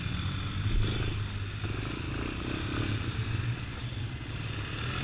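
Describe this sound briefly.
Several quad ATV engines idling.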